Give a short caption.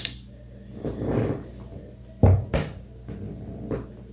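Scattered small clicks, taps and rubs from makeup tools and products being handled.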